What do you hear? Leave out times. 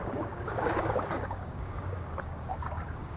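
Legs wading through a shallow creek.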